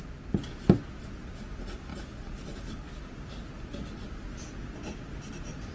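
Pencil scratching as it marks a line on a wooden ring-frame piece, with two knocks just under a second in, about a third of a second apart, the second the louder.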